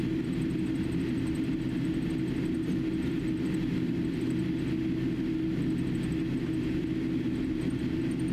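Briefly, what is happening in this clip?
Steady cabin noise inside a Boeing 787-8 taxiing with its engines at idle: a constant low hum with a few steady tones and a faint rumble from the ground roll.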